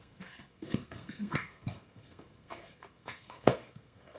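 Handling an advent calendar: irregular light clicks, taps and rustling, about half a dozen, with a sharper knock near the end.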